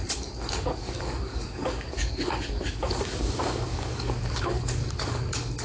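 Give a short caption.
Eight-day-old puppies suckling at their mother: a fast, irregular run of small wet clicks and smacks, with a low steady hum underneath.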